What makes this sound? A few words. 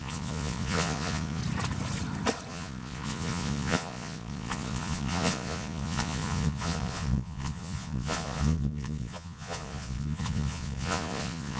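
water splashing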